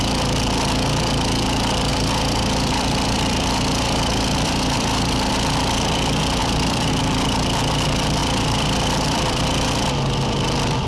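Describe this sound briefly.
SnowDog tracked snow machine's engine running under way across snow, a loud, steady drone.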